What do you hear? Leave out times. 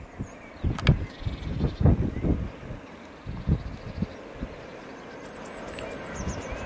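Class 67 diesel locomotive 67 012 and its coaches passing on the main line.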